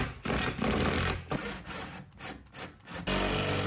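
Bosch 12-volt cordless driver driving bolts through a metal wall bracket into anchors in a wooden stud, in several short bursts, then one steadier run of about a second near the end.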